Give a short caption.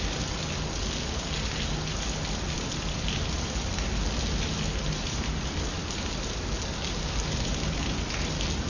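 Steady rain falling and spattering on the hard concrete ground of a backyard during a thunderstorm.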